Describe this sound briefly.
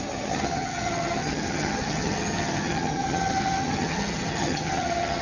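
Tractor-loader engine running under load.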